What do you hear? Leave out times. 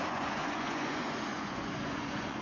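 Emergency vehicle siren on a slow wail.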